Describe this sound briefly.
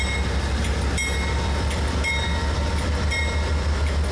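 Norfolk Southern GE D9-40CW diesel locomotives approaching and passing a grade crossing.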